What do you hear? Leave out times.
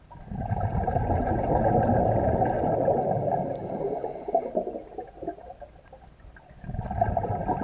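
A scuba diver breathing through a regulator, heard underwater.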